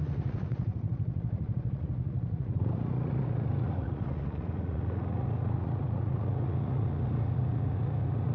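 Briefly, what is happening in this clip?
Snowmobile engine running under way at a steady speed.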